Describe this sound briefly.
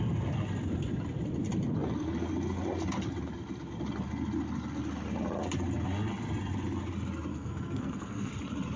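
Small wooden fishing boat's engine running steadily under way, a low hum with water and wind noise over it.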